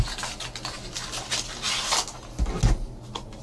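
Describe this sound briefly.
Cardboard trading-card mini box and wrapped card packs being handled and opened on a table: irregular taps, knocks and rustles.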